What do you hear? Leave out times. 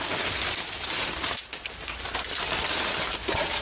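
Dry twigs and undergrowth rustling and crackling as someone pushes through scrub on foot, an irregular run of small snaps and brushes.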